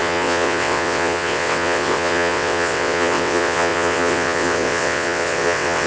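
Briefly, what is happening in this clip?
River water running fast over and around rocks: a steady, even rush.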